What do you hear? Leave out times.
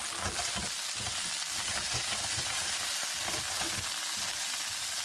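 Spider crab pieces sizzling in hot oil in a stainless steel pot, with the shells knocking and scraping against the pot as they are turned by hand.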